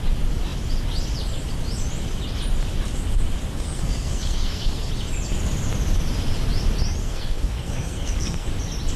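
Several birds chirping and whistling in dry tropical woodland, short high calls throughout and one long falling whistle near the middle, over a steady low rumble.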